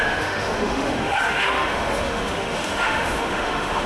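Small dog yipping in short, high calls: one sharp yip at the start, two quick ones about one and a half seconds in, and a fainter one near three seconds, over a background murmur of voices.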